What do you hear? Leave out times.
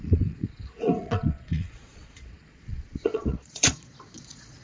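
Raw beef chunks being handled and dropped into metal and enamel bowls: irregular soft, wet slaps and squelches, with a few sharp clinks of metal.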